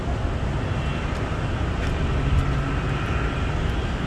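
Steady low rumble of distant jet aircraft and road traffic, with a faint high whine through the middle.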